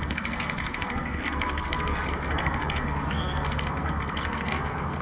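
Small size-1000 spinning reel on an ultralight rod being cranked, a fast run of light mechanical clicks from its gearing, over a steady low rumble.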